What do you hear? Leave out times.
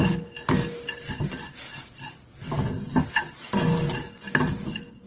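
Wooden chopsticks and a wooden spatula stirring and tossing glazed dried anchovies in a pan: repeated scraping and knocking against the pan, with a faint sizzle.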